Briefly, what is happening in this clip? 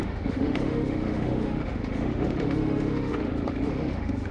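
Mondial RX3i Evo's 250 cc single-cylinder engine under way, pulling away through the gears.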